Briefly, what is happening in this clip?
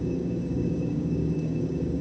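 Steady low hum and faint hiss of room tone in a pause between words, with no other sound.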